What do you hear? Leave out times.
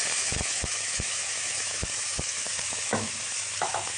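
Sliced onions sizzling as they fry in hot olive oil in an aluminium pressure cooker: a steady hiss with scattered sharp pops throughout.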